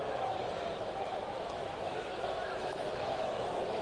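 Steady murmur of a ballpark crowd, with a single sharp pop about three seconds in as a pitched baseball lands in the catcher's mitt.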